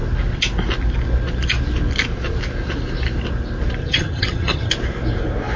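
A person eating close to the microphone: chewing and mouth smacks, with short sharp clicks coming irregularly, about one or two a second, the loudest about half a second in.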